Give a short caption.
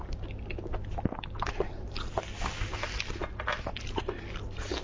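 Close-miked eating sounds: biting and chewing a skin-on piece of meat, with dense wet smacking and crunchy clicks and no pause. A steady low hum runs underneath.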